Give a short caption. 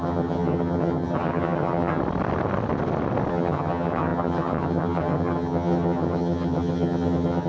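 Loud, steady wind rush on the microphone mixed with the road and engine noise of a vehicle travelling along a highway.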